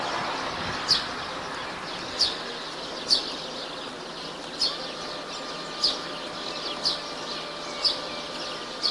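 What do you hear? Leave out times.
Outdoor ambience.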